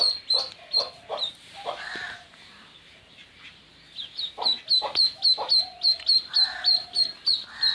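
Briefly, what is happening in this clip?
Ducklings peeping in quick runs of high, shrill calls, coming in several bouts with short pauses between them.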